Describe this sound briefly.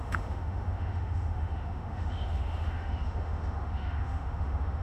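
Birds chirping over a steady low rumble.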